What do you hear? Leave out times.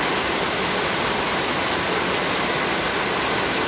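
Heavy rain pouring down steadily: a dense, even hiss of downpour that does not let up.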